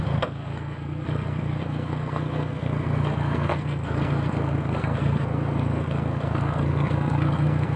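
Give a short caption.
Small motorcycle engine running steadily under way.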